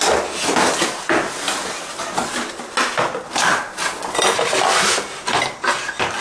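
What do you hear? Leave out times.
Plastic broom-and-dustpan parts and their cardboard packaging being handled.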